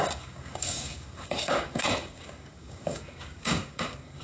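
A metal spoon knocking against a mixing bowl in sharp, irregular clacks, about six of them, while thick dough is stirred.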